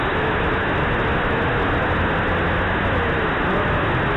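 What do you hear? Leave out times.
Heli-Max 230SI quadcopter's motors and propellers whirring, heard loud and close through its onboard camera microphone. It is a steady drone with a hum whose pitch drifts and wavers as the throttle changes.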